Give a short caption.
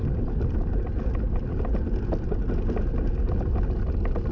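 Recumbent trike's tyres rolling over a wooden plank deck: a steady low rumble with many irregular clicks as the wheels cross the board joints.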